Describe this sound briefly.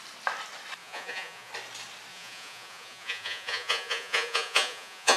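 Metal spoon knocking and scraping against a stainless steel bowl as flour is tipped out of it into a glass bowl. A few scattered knocks come first.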